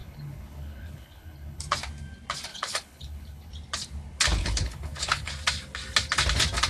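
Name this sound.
cat claws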